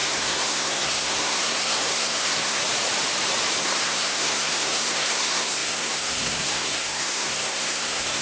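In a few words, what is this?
waterfall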